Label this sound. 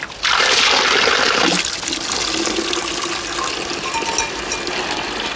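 pouring water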